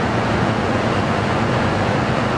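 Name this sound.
truck engine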